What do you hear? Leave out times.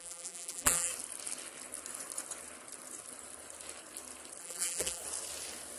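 Chicken biryani in an aluminium pot sizzling on the stove while a perforated metal ladle stirs through the rice.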